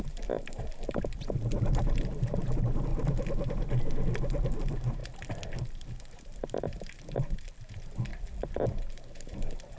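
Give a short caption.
Muffled underwater sound of spearfishing: a low rumble of water moving past the camera housing.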